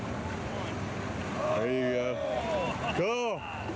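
Voices calling out from a catamaran fishing boat, once about two seconds in and again near the end with a rising-and-falling call. Underneath are its twin Mercury outboards running at low speed and steady wind and water noise.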